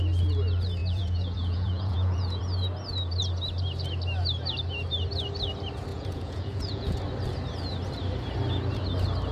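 Caged towa-towa seed finch singing a quick run of short, high whistled notes that slide up and down, densest in the middle with a few more near the end, over a steady low hum and faint background voices.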